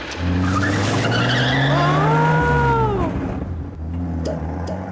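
A van's engine running hard, its pitch rising slightly, with a tyre squeal that climbs and then falls away around the middle; the engine eases off after about three seconds.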